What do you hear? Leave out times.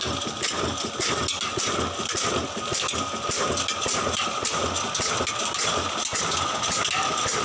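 Old black horizontal diesel engine running steadily with a fast, even clatter, driving a flat belt to a water pump over a well.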